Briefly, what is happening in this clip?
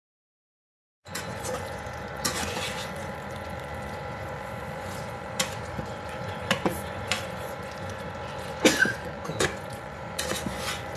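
Chicken and sausage cooking in a frying pan while a spatula stirs them: a steady hiss and hum with scattered clicks and scrapes of the spatula against the pan.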